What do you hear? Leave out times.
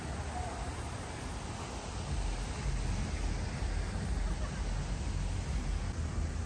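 Steady rushing and splashing of water jets from a large ornamental fountain, over a low rumble of street traffic.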